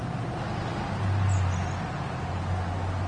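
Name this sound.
ambient rumble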